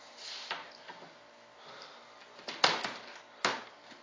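Scattered sharp clicks and clacks of hands and tools working on a fibreglass wing mold, a few louder knocks in the second half, the loudest near the end.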